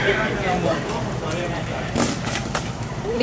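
A few soft knocks of a Paso Fino stallion's hooves shifting on a gravel yard, under faint voices of people nearby.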